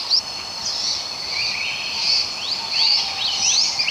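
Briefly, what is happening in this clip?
Wild birds singing.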